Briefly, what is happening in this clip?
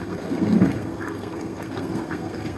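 Thick curry liquid being stirred in a pan with a metal slotted spoon: irregular sloshing swishes and a few sharp clinks of the spoon against the pan, over a steady low hiss.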